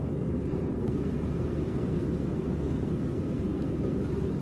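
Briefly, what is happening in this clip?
Steady low rumble of an Airbus A320-200 in flight, engine and airflow noise heard from inside the economy cabin.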